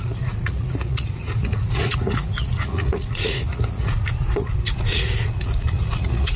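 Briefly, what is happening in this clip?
Eating sounds: chopsticks clicking against a ceramic rice bowl as rice is scooped up, with chewing in between, over a steady low rumble.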